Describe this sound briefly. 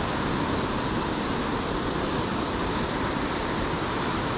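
Rough surf breaking and washing over rocks, a steady, even roar of waves with wind on the microphone.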